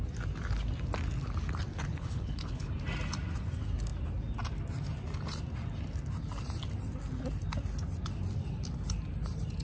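Puppies suckling at their mother dog, making small, irregular wet smacking and clicking sounds over a steady low background rumble.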